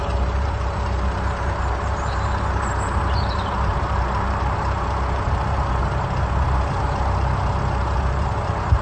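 An engine running steadily at idle: a low rumble with a steady whine over it. A faint short chirp about three and a half seconds in.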